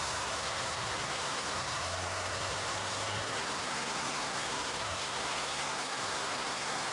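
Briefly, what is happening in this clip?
Steady rushing of flowing water, even throughout, with a faint low hum beneath it.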